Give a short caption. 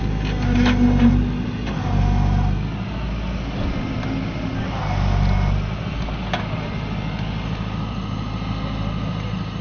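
Backhoe loader's diesel engine running steadily while the rear backhoe digs a trench in soil.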